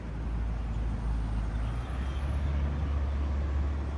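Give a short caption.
City street traffic: passing cars and heavier vehicles.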